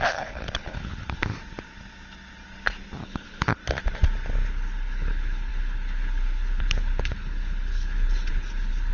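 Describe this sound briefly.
Sport-fishing boat's engine running steadily, a low rumble that swells and fades over a constant hum.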